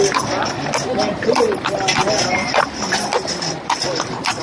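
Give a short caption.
Horse's hooves clip-clopping at a walk on a hard street, a long run of sharp clicks, with voices in the background.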